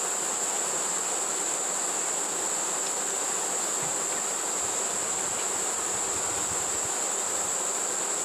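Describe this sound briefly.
Honeybees buzzing around an open hive box full of comb, over a steady high-pitched insect drone, with a few short chirps now and then.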